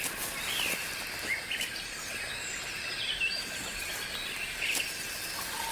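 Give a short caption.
Tropical rainforest ambience: many short bird calls and chirps scattered throughout, over a steady high-pitched insect drone.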